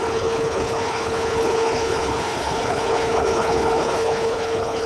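A Tesla electric car's cooling fans running flat out, an insanely loud steady rush with a steady hum, while the battery is being discharged for Tesla's battery health test.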